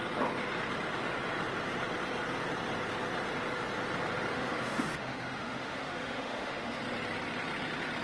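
Fire engine's diesel engine running steadily, with a light knock about half a second in and another about five seconds in.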